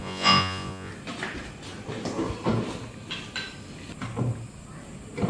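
Objects being handled, giving scattered light knocks and clinks. About half a second in there is one sharper clink that rings briefly, like a dish or metal struck.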